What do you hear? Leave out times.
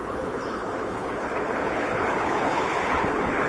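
Steady rushing noise of a distant engine, growing slowly louder.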